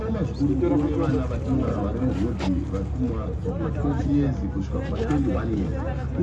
Entumbane Rank, Bulawayo, Zimbabwe - Binga bus leaving Entumbane rank
...the bus is still filled with traders when it starts leaving the rank… the driver reminds that they have to leave… and soon is the last change to drop out… one passenger says a prayer… and off we go on a 6 – 8 hours journey to “the back of beyond”…
(...the mic is an unusual feature… I think it’s the only time in my many journeys that I heard it functioning...)
mobile phone recording